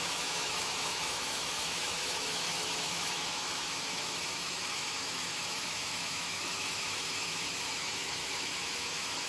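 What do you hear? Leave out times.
Band sawmill blade cutting lengthwise through mahogany with the saw running: a steady hiss with a few faint steady tones.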